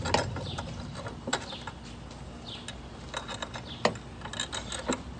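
Small metal clicks and taps of bolts and mounting hardware being handled and fitted against a steel roof rack rail, scattered and irregular, with a few sharper clicks among them.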